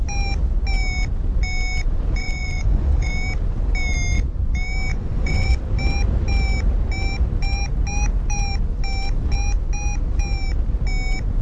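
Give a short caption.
Paragliding variometer beeping in a fast train of short, even beeps, signalling a climb in weak thermal lift. Heavy wind noise on the microphone runs underneath and is the loudest part.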